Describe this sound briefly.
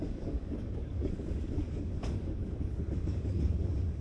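A mixed freight train of autoracks, covered hoppers and tank cars rolling past at close range: a steady low rumble of steel wheels on rail, with a few faint clicks.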